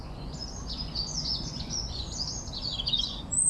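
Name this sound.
songbird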